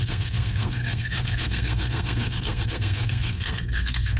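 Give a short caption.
Gun-cleaning brush scrubbing the solvent-wet inside of a pistol frame in rapid back-and-forth strokes, loosening fouling.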